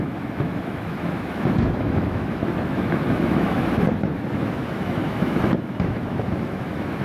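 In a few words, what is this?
fireworks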